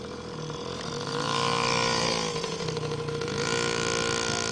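Yamaha PW50 minibike's small two-stroke single-cylinder engine running as it rides past, getting louder about two seconds in, its pitch dipping and then coming back up.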